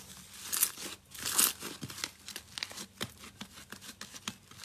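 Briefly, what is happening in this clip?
Thick slime being pressed, stretched and kneaded by hand, giving a run of irregular crackles, pops and tearing sounds as it is pulled apart.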